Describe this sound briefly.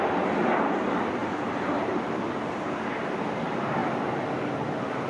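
Twin turbofan engines of a 1998 Cessna 550 Citation Bravo business jet at takeoff power, through the takeoff roll, liftoff and climb-out.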